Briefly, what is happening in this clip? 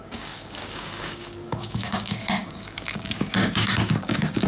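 Bubble wrap being torn and crumpled off a cardboard box, in irregular bursts of crinkling and ripping with quieter rustling between.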